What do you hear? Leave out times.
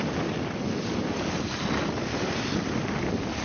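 Wind rushing over the microphone of a camera carried by a moving skier, mixed with skis scraping and hissing over packed snow on the descent. The noise is steady and rough, swelling and fading with the turns.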